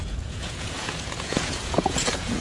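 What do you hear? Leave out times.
Plastic trash bags and bubble wrap rustling and crinkling as gloved hands dig through a dumpster, with scattered faint ticks and a low rumble underneath.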